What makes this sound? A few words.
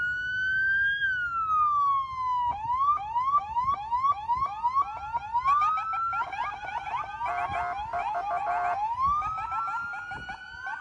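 police siren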